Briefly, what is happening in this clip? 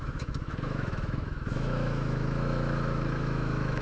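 Bajaj Pulsar NS200 single-cylinder motorcycle engine running while riding.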